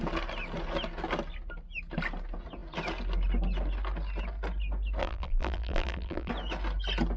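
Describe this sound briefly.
Young Rhode Island Red chickens pecking at a plastic bottle feeder and the dirt, a dense run of quick taps and clicks, with soft cheeping calls mixed in.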